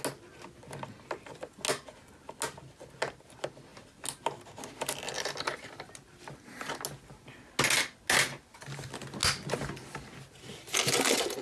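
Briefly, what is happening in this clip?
Lock pick and tension bar working the key lock of a SentrySafe fire chest: small sharp metallic clicks and scrapes at irregular intervals.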